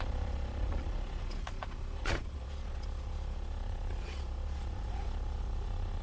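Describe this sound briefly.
Turbocharged Nissan Micra engine idling steadily at about 1000 rpm while still warming up after a cold start, heard from inside the cabin as a low, even hum. A few sharp clicks or knocks stand out over it.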